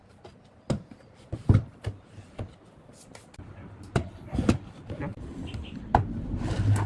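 Wooden frame of a folding highchair knocking and clicking as it is handled on a workbench: irregular wood-on-wood and wood-on-table knocks, the sharpest about a second and one and a half seconds in.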